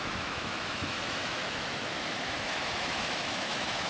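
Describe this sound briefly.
Ocean surf breaking and washing up the sand.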